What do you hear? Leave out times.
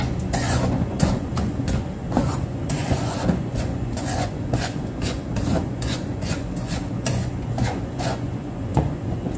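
A spatula scraping and stirring thick, cooking tomato and plum chutney around a wok.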